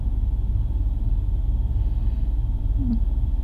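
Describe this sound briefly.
A loud, steady low hum with faint hiss over it.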